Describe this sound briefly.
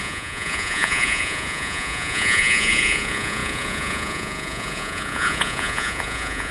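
Go-kart engine running as the kart is driven around the track, heard from onboard.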